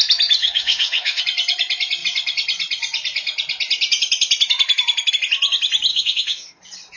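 Young Fischer's lovebird giving a long ngekek, its fast chattering trill: an unbroken run of sharp high-pitched pulses, about ten a second, that stops abruptly about six and a half seconds in and is followed by a few short chirps.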